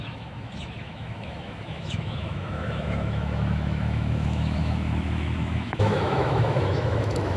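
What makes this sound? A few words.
ambient noise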